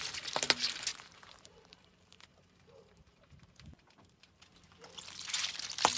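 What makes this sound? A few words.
stress ball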